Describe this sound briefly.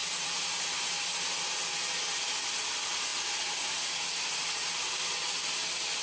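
Sawmill band saw ripping a mahogany beam.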